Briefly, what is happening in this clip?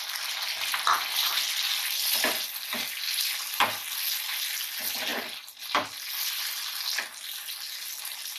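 Diced potatoes and chopped onion sizzling in hot oil in a frying pan.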